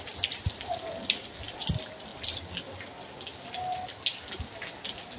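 Rain falling, a faint steady hiss with many scattered ticks of single drops and drips.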